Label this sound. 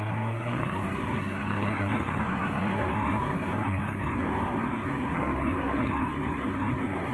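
ATV engine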